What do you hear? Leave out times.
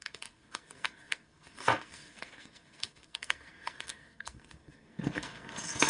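Paper planner pages being pressed onto the disc rings of a disc-bound planner: scattered sharp clicks and paper rustling.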